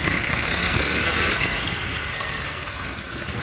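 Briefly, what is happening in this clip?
Engine of a moving vehicle running steadily, mixed with steady road and wind noise as it travels along a wet road.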